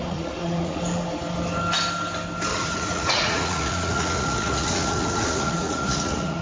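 Induction heating line for steel round bar running: a steady electrical hum with a high, even whine over it. A rushing hiss comes in about one and a half seconds in, grows stronger a little later and drops away shortly before the end.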